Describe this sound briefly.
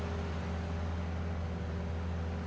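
Case skid steer engine running steadily.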